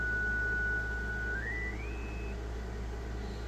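Receiver audio from a Yaesu FT-891 HF transceiver on the 80-metre band: the steady whistle of a carrier beating in the receiver, which steps up in pitch as the dial is tuned upward and is gone a little over halfway through as it leaves the passband. Steady band noise and hum run underneath.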